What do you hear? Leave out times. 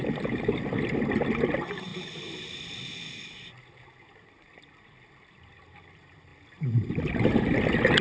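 A scuba diver breathing through a regulator underwater.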